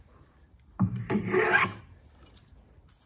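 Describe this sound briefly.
Clifton No. 5.5 jack plane taking full-length strokes along the edge of a wooden workpiece to cut a chamfer.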